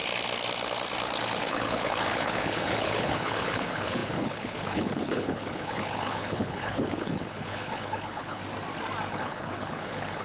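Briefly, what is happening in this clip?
Engines of a de Havilland Dragon Rapide twin-engined biplane running as it taxis.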